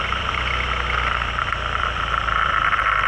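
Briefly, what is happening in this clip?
Can-Am Spyder riding along a winding road: its engine runs with the pitch rising and falling as the throttle opens and closes, under a steady rush of wind and road noise.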